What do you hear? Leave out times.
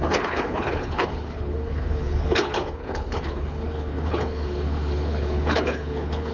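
Large crawler bulldozer's diesel engine running under load, with frequent irregular sharp clanks and knocks.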